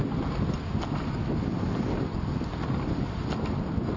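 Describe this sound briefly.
Wind buffeting the microphone of a handlebar-mounted GoPro on a moving bicycle: a loud, steady rumble.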